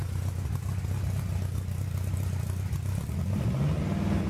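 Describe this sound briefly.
Rebuilt Ford 347 Windsor small-block V8 running on an engine test stand, exhausting through a pair of mufflers.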